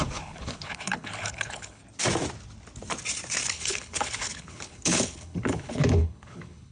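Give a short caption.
Hand-tool work on a camper-shell roof: scraping, knocks and sharp clicks at uneven intervals.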